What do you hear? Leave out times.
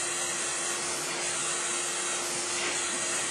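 Kase Equipment nine-colour dry offset cup and pail printer running: a loud, steady machine noise with a strong airy hiss and a constant low hum.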